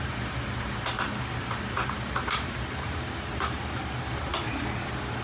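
Several sharp, irregular plastic clicks and taps as the side brushes are fitted onto the underside of a Deebot 661 robot vacuum. The brushes are keyed and snap into place.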